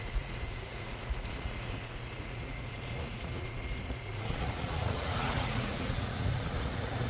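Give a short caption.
Wind rushing over the microphone with motorcycle engine and tyre noise while riding a motorbike along the road, with a thin steady high whine through the first part.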